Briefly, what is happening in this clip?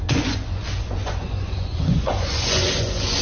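Kitchen tap running water into a stainless steel pot in the sink to wash potatoes.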